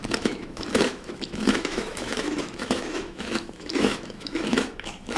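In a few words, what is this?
chewing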